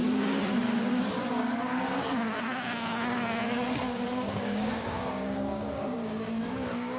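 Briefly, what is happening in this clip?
Super 2400 rallycross cars racing as a pack, their engines revving hard with the pitch climbing and dropping again and again through gear changes and corners.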